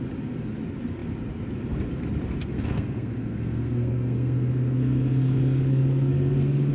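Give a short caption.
Steady road and engine noise heard from inside a moving car.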